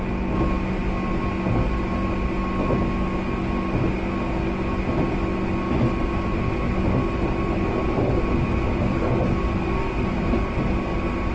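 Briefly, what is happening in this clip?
JR 105 series electric train running at a steady speed, heard inside the car: the MT55A traction motors give a steady high-pitched whine over the rumble of the wheels and frequent clacks from the rail joints.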